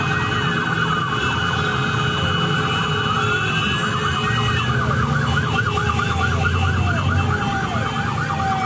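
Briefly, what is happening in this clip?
Sirens of a police motorcycle escort, more than one sounding at once.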